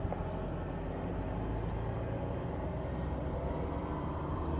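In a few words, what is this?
dump truck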